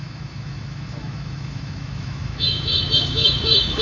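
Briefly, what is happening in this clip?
Outdoor ambience with a steady high insect drone.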